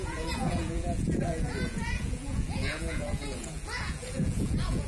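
Children's voices chattering and calling out in a group, with a steady low rumble underneath.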